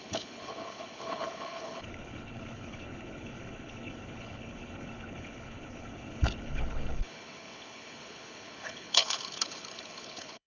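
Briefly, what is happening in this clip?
Muffled, steady hiss of an underwater camera's sound in a tank.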